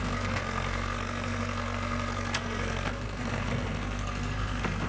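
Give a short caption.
Ford 555D backhoe's Ford diesel engine running steadily.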